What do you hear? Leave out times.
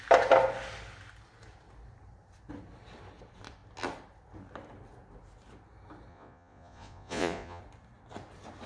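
Tape being pulled from the roll and wrapped around the split air conditioner's copper refrigerant pipe joint and cable bundle: a series of short rustles and knocks.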